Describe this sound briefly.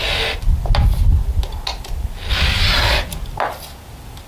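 Utility knife scoring the paper face of a sheet of green moisture-resistant drywall along a drywall T-square.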